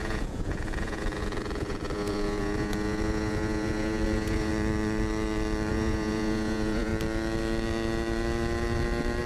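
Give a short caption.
Yamaha F1ZR's 110 cc single-cylinder two-stroke engine under hard acceleration.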